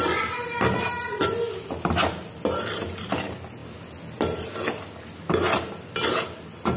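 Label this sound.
stirring pan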